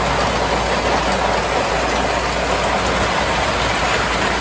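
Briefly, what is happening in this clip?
Postwar American Flyer S-gauge toy trains running on their track.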